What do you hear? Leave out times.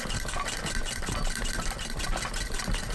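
1863 Willcox & Gibbs hand-crank chain-stitch sewing machine running as it stitches through two layers of muslin: a fast, even metallic clicking from the needle bar and mechanism, with a couple of heavier knocks.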